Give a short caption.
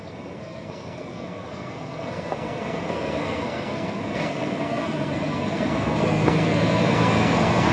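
Road traffic passing along a street, a steady rumble of vehicles with a few small knocks.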